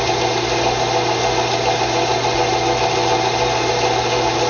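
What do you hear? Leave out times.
Drill press running steadily, spinning a homemade suede-covered wooden burnishing wheel while the edge of a leather belt is held against it to burnish in the wax.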